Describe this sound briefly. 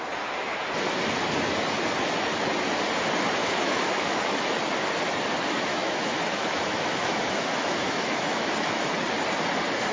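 Steady rushing roar of Pacific Ocean surf, with no distinct rhythm of single breaking waves.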